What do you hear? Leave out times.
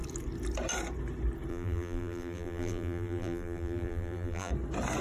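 Metal spoon stirring penne pasta and shredded cheese in a pan.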